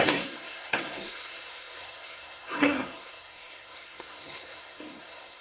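Steel ladle stirring a frying tomato-onion masala in an aluminium pressure cooker, over a low sizzle. It knocks against the pot at the start and again about half a second in, and scrapes round it near the middle.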